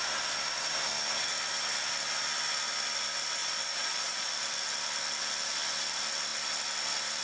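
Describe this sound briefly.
Corded SDS-plus rotary hammer boring into a concrete block with a long masonry bit.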